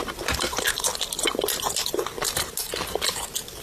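Cooked hermit crab shell cracking and snapping as it is broken apart by hand and crunched while eating: an irregular run of many sharp clicks and crackles.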